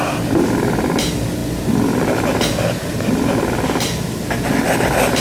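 Domestic cat purring steadily close by, a low rumbling purr that swells and eases with each breath about every second and a half.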